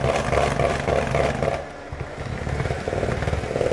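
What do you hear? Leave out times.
Electric mixer running at high speed, its beaters whipping a thick, still-lumpy cream cheese frosting with a steady motor whir and light clatter against the bowl.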